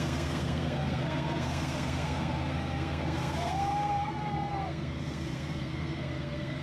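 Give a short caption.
Several Bajaj Pulsar single-cylinder motorcycle engines held at steady high revs while the bikes do a group burnout, spinning their rear tyres.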